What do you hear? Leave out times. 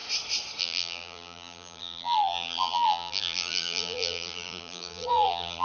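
A ruddy ground dove and a scaled dove calling together.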